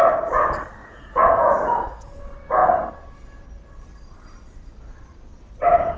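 A dog barking in the background: about five short barks in the first three seconds, then one more near the end, all faint.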